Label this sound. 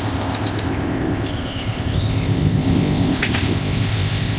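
car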